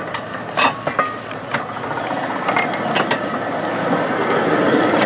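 Hand-pumped railway handcar getting under way: its lever and gear mechanism clanks and knocks as it is pumped, over a rolling noise from the wheels on the rails that grows steadily louder.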